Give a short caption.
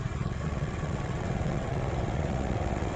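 Woodland Mills HM126 portable sawmill's gasoline engine running steadily.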